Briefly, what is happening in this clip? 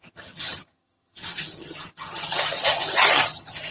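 Green latex modelling balloon being twisted and rubbed by hand, giving a run of rubbing, squeaking strokes.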